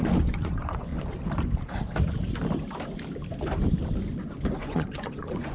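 Wind buffeting the microphone over water slapping irregularly against the hull of a small boat riding at anchor in a swell.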